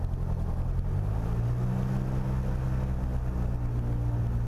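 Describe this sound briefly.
Piper PA-28 Warrior III's Lycoming four-cylinder engine and propeller running at low power while taxiing, heard in the cockpit.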